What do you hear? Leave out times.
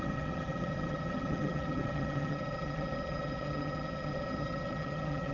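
A steady engine drone with several constant whining tones over a low rumble, running unchanged throughout.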